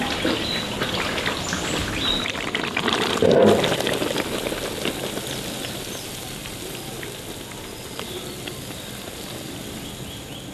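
Thick pineapple halwa poured from a wok into a metal tray: one heavy plop about three and a half seconds in as the mass drops into the tray, then a soft sliding and scraping sound that fades away.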